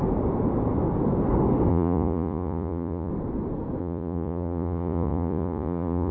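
Surf breaking and washing up a sandy beach, mixed with wind rumbling on the microphone.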